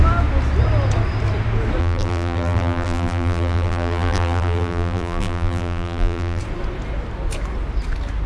ulica heroja Tomšiča, maribor, slovenija - swifts, walkers
summer evening, swifts, walkers, steps, spoken words ....
Maribor, Slovenia